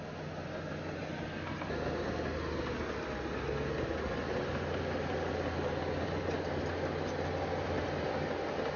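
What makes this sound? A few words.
diesel engine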